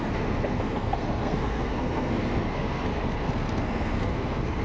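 Steady rumbling running noise of a moving train, heavy in the low end.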